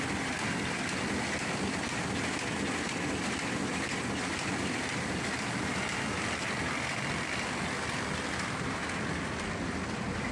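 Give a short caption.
Paper bag making machine running at production speed, about 120 bags a minute: a steady, dense mechanical clatter and whir made of rapid fine ticks.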